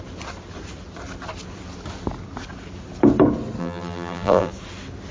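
Desk handling sounds: soft rubbing and small clicks as a tablet in a folio case and papers are handled, with a double knock a little over two and a half seconds in and another knock about a second later.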